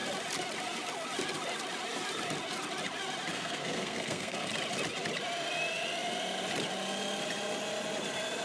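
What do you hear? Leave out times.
Traxxas radio-controlled car driving along: its motor whines, the pitch rising and falling as it speeds up and slows, over a steady rush of wheel and wind noise.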